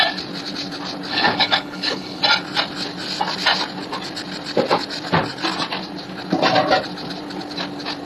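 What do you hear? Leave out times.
Pitt pencil scratching across drawing paper in short, quick, irregular strokes as hair and features are hatched in, over a steady low hum.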